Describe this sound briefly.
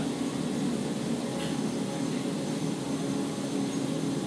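Running noise of the Montenvers electric rack-railway train heard from inside its carriage while descending: a steady, loud, low drone with no breaks.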